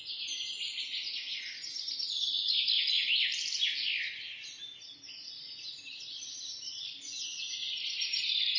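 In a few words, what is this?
songbirds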